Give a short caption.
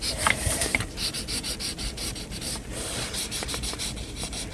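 Felt-tip marker colouring in on paper: faint, quick back-and-forth strokes of the tip rubbing across the sheet.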